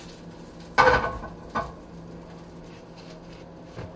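A sharp clink of kitchen dishes or utensils about a second in, ringing briefly, followed by a smaller knock and a faint tick near the end, over a faint steady hum.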